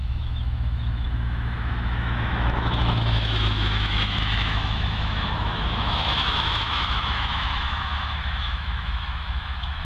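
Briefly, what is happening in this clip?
Norfolk Southern freight train's tank and covered hopper cars rolling past on the rails: a steady low rumble.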